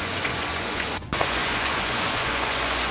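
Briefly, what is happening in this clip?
Strips of eggplant, carrot, bell pepper and onion sizzling steadily in vegetable oil in a large heavy-bottomed frying pan.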